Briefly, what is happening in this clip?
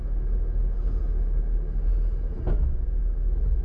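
Jeep crawling slowly down a rocky off-road trail: a steady low engine and drivetrain rumble.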